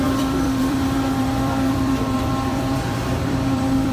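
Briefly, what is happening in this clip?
Steady machinery hum from a large ship in a canal lock, with a held low tone and a fainter tone an octave below.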